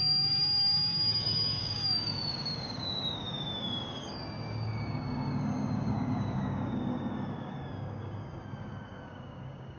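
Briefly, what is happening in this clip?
Tea kettle whistling.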